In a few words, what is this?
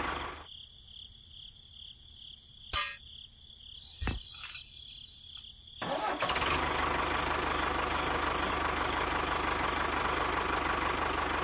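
tractor engine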